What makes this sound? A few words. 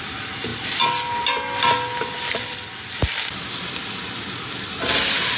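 frying food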